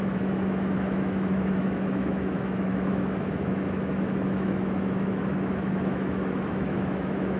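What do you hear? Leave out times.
Great Lakes self-unloading bulk freighter Algoma Conveyor passing close by: a steady low engine hum under an even rushing noise.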